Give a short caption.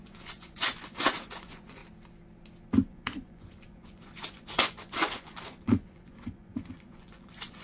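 Foil football-card packs being torn open by hand and their wrappers crinkled, in repeated bursts of tearing and rustling.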